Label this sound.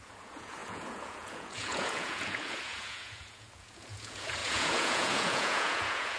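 sea waves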